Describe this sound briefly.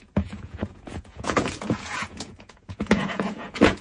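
Toy packaging and wrapping being torn and crinkled by hand.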